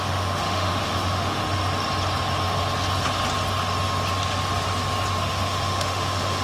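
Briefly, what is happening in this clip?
Heavy diesel machinery running steadily: a constant low engine rumble with a steady high tone above it.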